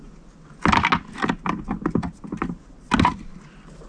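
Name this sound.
stones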